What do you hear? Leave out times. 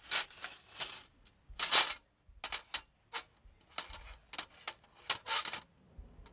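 Stainless-steel parts of a Snow Peak fire pit SR clattering and clinking as they are handled and slotted together, in irregular bursts of sharp metallic knocks.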